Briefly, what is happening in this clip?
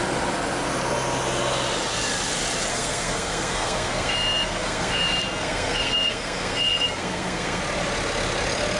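Steady drone of diesel machinery at a quay: a moored fish carrier ship, its deck crane and a forklift.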